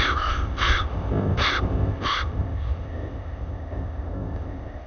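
Crows cawing: a run of about five harsh caws roughly half a second apart, stopping about two and a half seconds in, over a low rumble.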